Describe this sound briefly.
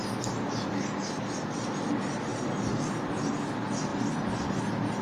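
Whiteboard duster rubbing across a whiteboard in a series of short wiping strokes, faint, over a steady low room hum.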